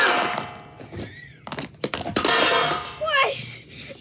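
Plastic toy plates clattering as they are knocked down, in two bursts about two and a half seconds apart, each ringing briefly as the plates settle; the first, at the very start, is the loudest.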